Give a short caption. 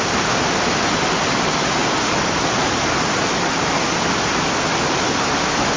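Whitewater of a steep creek rapid pouring down a slide between boulders: a steady, loud rush of water.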